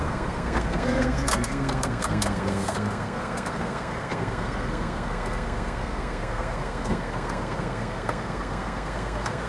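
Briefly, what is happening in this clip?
Jeep Wrangler running slowly over a rough, bumpy dirt trail, heard from inside the cabin: a steady engine and road rumble.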